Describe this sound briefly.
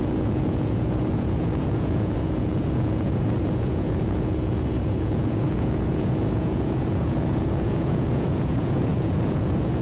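Kawasaki Ninja 300's parallel-twin engine pulling up through the gears.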